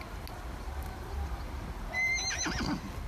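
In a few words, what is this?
horse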